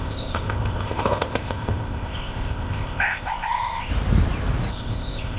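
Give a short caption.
Outdoor birdsong: many short, high chirps from small birds over a steady low rumble.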